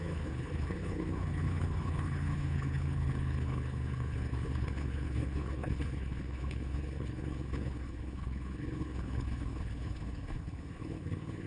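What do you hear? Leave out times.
Motorcycle engine running as the bike is ridden along a dirt road.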